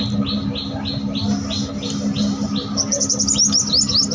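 Bird calls: a series of short repeated notes, about two a second, then from about three seconds in a quicker run of higher, rising notes. A steady low hum runs underneath.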